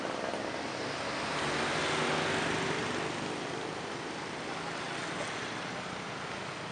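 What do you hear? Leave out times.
Street traffic.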